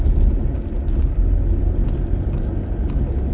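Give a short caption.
Low cabin rumble of a car's engine and tyres as it drives slowly over a rough dirt road, with faint voice sounds now and then.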